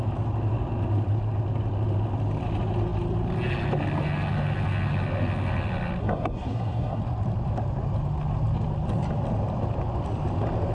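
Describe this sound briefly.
Steady wind rumble and road noise on the microphone of a camera mounted on a moving road bicycle, with car traffic running close alongside.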